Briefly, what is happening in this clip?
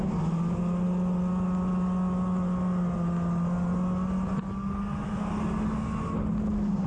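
Four-cylinder race car engine heard from inside the cockpit, running hard at high revs.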